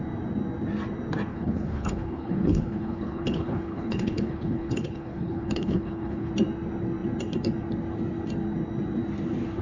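Metal spoon clinking and scraping against a small ceramic bowl and a cutting board while minced garlic and chili are scraped in and stirred into a dipping sauce: a string of irregular light clinks over a steady low hum.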